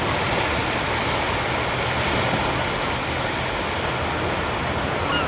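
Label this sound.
ocean waves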